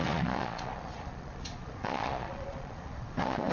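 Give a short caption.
A string of rifle shots on a firing range, about four sharp reports, each with a short echoing tail.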